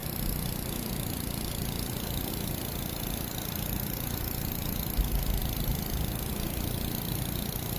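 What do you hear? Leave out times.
KACIO LS1-14 single-cylinder reciprocating model steam engine running at an even speed: a rapid, steady beat of its piston and valve gear over a constant high hiss.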